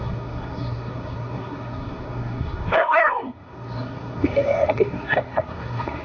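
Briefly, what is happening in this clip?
Siberian husky 'talking'.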